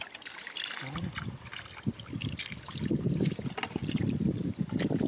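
Muddy shallow water splashing and sloshing as hands scoop and stir through it, starting about half a second in and getting louder in the second half.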